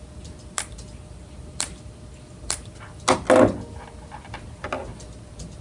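Handheld wire cutters clicking shut about once a second while nicking apart the two conductors of 22-gauge speaker wire. About three seconds in there is a louder clatter as the metal tool is set down on the table, then a faint click near the end.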